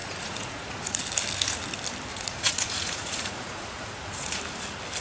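Footsteps of people walking along a woodland trail through grass and leaf litter: irregular, crackling steps.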